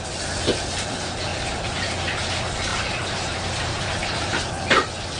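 Soy sauce pouring from a large plastic bottle onto a spoon and into a pot, a steady trickling pour, with a few light knocks of the spoon and bottle.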